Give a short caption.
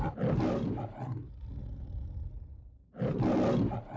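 The MGM logo's lion roar.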